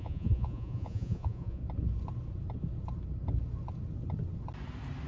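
Low road rumble inside a moving car's cabin, with the turn-signal indicator clicking steadily about three times a second. The clicking and rumble stop a little over four seconds in, giving way to an even hiss.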